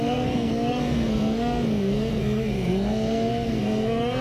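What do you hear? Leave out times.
Sport motorcycle engines running and revving, the pitch rising and falling with throttle and gear changes.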